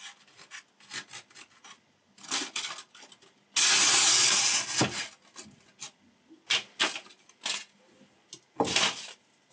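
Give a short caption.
A freshly sharpened ZDP-189 steel chef's knife slices through a standing curl of paper in a paper-cutting sharpness test.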